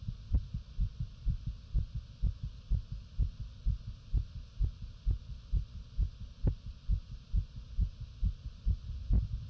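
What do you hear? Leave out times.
Amplified human heartbeat, raised after exercise.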